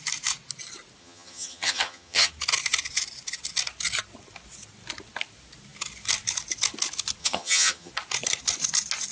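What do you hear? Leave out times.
Crumbly chalk-like material crushed between fingers in a paper cupcake liner, a dense crackling crunch.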